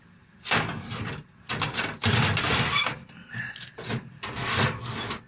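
A metal baking tray being slid into an oven, scraping and clattering on the oven shelf in three or four rough bursts.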